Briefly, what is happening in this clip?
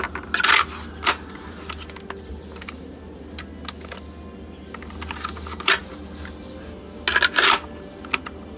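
Airsoft pistol being pushed into and drawn out of a Kydex holster: a dozen or so irregular hard plastic clicks and snaps with short scrapes as the pistol seats against and pulls past the holster's retention.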